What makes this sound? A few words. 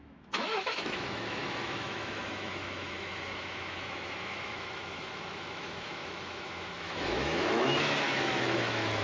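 truck engine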